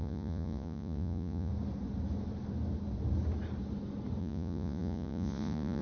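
High-pressure water spraying against a pickup truck's body and windows in an automatic car wash, heard from inside the cab as a steady rushing hiss over a steady low hum. The spray grows a little brighter near the end.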